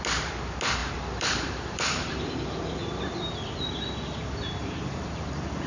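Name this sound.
striking tool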